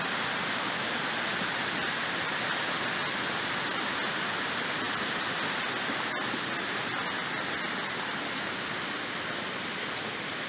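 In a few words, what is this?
floodwater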